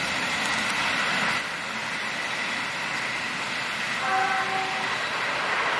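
Indonesian passenger train of stainless-steel coaches rolling away along the track, a steady rumble of wheels on rails. About four seconds in comes one short horn blast, faint and distant, from the locomotive at the far end.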